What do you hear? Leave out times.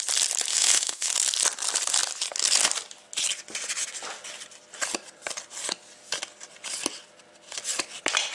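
Plastic shrink wrap on a trading-card box being torn and crumpled off in a long crackling stretch.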